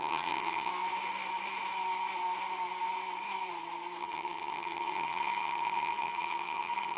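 Kenwood countertop blender motor starting with a quick spin-up, then running steadily while it blends semi-frozen melon chunks into a smoothie. Its pitch dips slightly now and then, and it cuts off suddenly just before the end.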